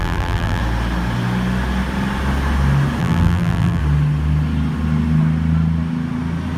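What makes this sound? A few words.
diesel train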